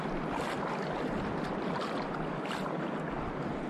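Shallow sea water lapping and sloshing steadily around a wading angler, with a few faint splashes.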